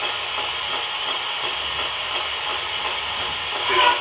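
Ghost box (spirit box) radio sweeping through stations, giving a steady hiss of radio static.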